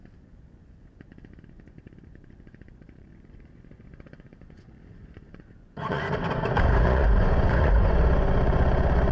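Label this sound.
dirt bike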